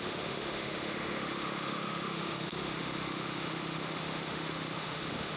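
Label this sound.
engine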